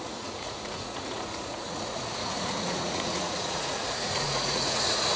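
HO-scale model electric train running on track: a steady electric-motor whine with wheel rumble, gradually getting louder as it approaches.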